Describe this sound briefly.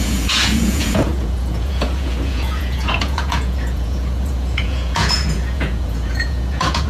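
Kitchen tap running into a stainless steel sink.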